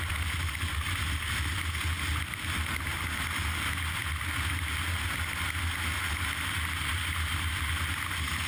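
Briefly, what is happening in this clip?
A steady, loud motor drone with a constant hiss over it, unchanging throughout.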